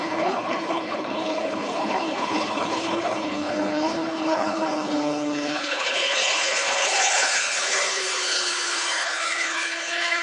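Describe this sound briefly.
Racing powerboats' two-stroke outboard engines running at high revs: a loud, high-pitched whine, with more than one engine at once.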